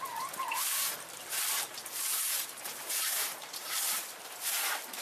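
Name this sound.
broom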